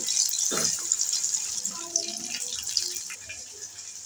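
Chicken pieces deep-frying in hot oil, a steady sizzle, with a few knocks from a metal spoon against the pot; the sizzle fades about three seconds in.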